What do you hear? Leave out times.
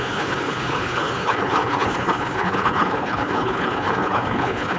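Drill press running, its spinning bit rasping steadily against the plastic hub of a hammer drill's armature fan as the centre hole is bored out slightly, over a steady motor hum.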